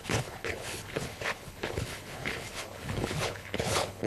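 Hands kneading and squeezing crumbly cake-mix and butter dough in a plastic mixing bowl: soft, irregular knocks and rustles.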